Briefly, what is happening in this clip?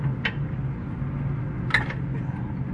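Four light metallic clicks.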